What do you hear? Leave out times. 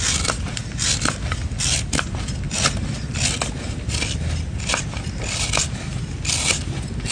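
Knife slicing fresh roots and herbs held in the hand.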